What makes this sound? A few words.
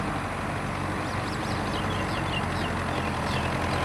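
tractor engine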